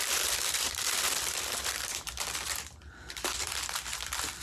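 Clear plastic bag of small diamond-painting drill packets crinkling as it is handled and pulled open. Busiest in the first two seconds, dropping to a brief lull about three seconds in, then lighter crinkles.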